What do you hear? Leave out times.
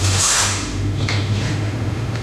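A clear plastic packaging bag of cable ties crinkling and rustling as it is handled, in several short bursts.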